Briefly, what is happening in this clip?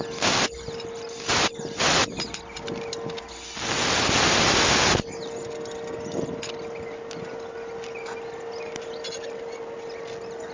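Cordless angle grinder cutting galvanized steel channel.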